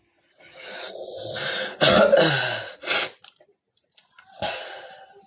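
A person coughing: a longer rasping cough that peaks around the middle, then a short cough near the end.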